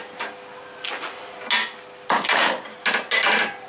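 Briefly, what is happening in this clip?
Aluminium angle and steel locking pliers being handled against an aluminium and MDF fridge-slide frame while the angle is clamped in place.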